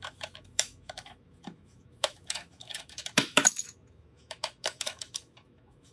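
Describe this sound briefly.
Hard plastic toy train parts clicking and knocking as a toy Thomas the Tank Engine is taken apart by hand with a plastic toy screwdriver and its wheels are pulled off. Irregular clicks throughout.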